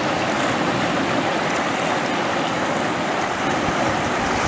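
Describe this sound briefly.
The Munzur River rushing steadily in high water.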